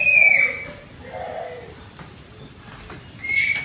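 Young children squealing in the background: a high-pitched, sliding squeal in the first second and a shorter one near the end.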